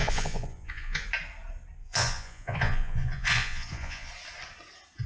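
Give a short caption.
A thud and a few knocks and scrapes as the Miata power plant frame is shifted on its support.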